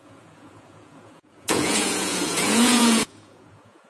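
Electric mixer grinder (mixie) motor run in one short pulse of about a second and a half, blending egg yolk, oil, lemon juice and mustard into mayonnaise. It starts and stops abruptly, its hum rising slightly in pitch just before it cuts off.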